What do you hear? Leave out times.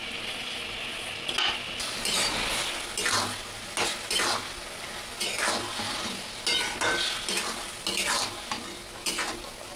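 Flat metal spatula scraping and knocking against a metal karai while grated coconut is stirred through sugar syrup, in irregular strokes over a faint steady sizzle of the cooking syrup.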